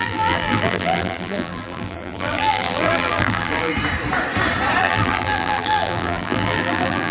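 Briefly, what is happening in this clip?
A basketball dribbling and bouncing on a hardwood gym floor, with spectators' chatter and players' calls echoing in a large gym.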